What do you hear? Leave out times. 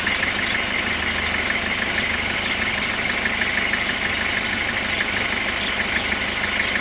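Level crossing warning bell ringing fast and without a break while the barriers are down, with a low engine idling underneath.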